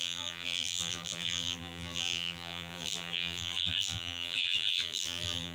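Budgerigars calling in short, scratchy squawks and chirps, coming in repeated bursts, with a loud cluster about three and a half to four and a half seconds in.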